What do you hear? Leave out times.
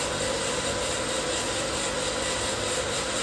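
Probat Probatone P12 drum coffee roaster running steadily mid-roast: an even machine hum with a few faint steady tones, and no bean cracks.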